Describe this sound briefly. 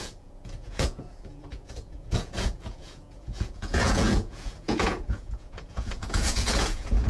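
Handling and unsealing a trading card box: plastic shrink wrap crinkling and tearing, cardboard box lid and flaps opened, with repeated knocks and taps on the table.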